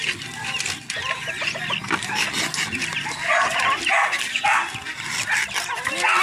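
Chickens clucking, with a run of louder short calls in the second half.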